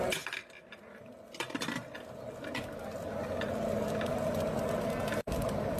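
Mutton karahi broth boiling hard over a gas flame, a steady rumbling bubble as the liquid is cooked down. The sound drops quieter for a couple of seconds about half a second in, with a few sharp clicks.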